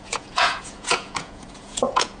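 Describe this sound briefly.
A tarot deck being shuffled by hand: a run of irregular soft card snaps and slides.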